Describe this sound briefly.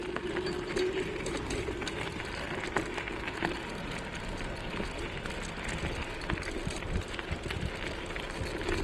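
Bicycle rolling along a gravel road.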